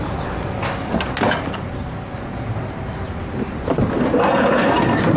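Van doors being handled: a few sharp clunks about a second in, then a knock and a longer scraping rush of about a second, around four seconds in, as a sliding door runs along its track.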